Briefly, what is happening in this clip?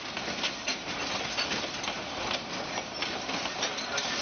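Narrow-gauge steam locomotive passing with its passenger coaches.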